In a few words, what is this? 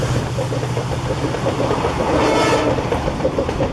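passenger train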